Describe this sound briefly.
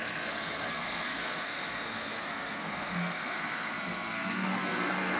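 de Havilland Canada DHC-6 Twin Otter's two PT6A turboprop engines running at taxi power: a steady propeller drone under a high turbine whine, both slowly drifting up and down in pitch as the plane turns on the apron.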